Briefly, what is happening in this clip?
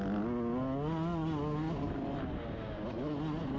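Yamaha YZ125's single-cylinder two-stroke engine under hard riding, revving up and easing off so its pitch climbs and drops several times.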